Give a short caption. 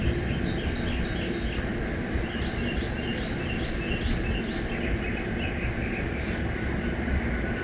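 Outdoor backyard ambience: a steady low rumble with high, quick chirps in repeated runs through most of it.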